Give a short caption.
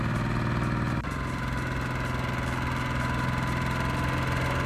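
Single-cylinder diesel engine of a two-wheel walking tractor running steadily under load, pulling a loaded trailer through sticky mud.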